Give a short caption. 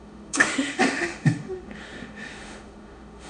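Soft puffs of breath blown onto the glue of a false eyelash held in tweezers.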